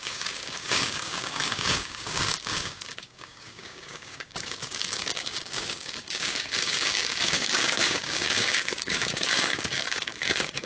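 Plastic packaging crinkling as it is handled: bubble wrap moved aside and clear plastic wrap pulled off a stack of cards. It goes quieter for a couple of seconds near the middle, and there is a single sharp snap about eight seconds in.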